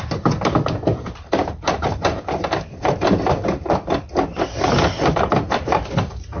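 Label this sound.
plastic parts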